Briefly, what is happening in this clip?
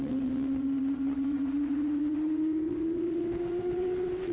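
Honda CBR650R's inline-four engine pulling away from a standstill and accelerating hard through the gears.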